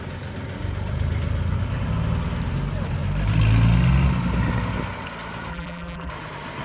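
Mercedes-Benz Unimog's diesel engine pulling the truck through deep mud and water, its low note building and then easing off about four and a half seconds in.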